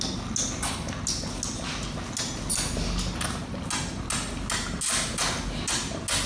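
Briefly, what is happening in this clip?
Siberian tiger cub suckling from a milk bottle.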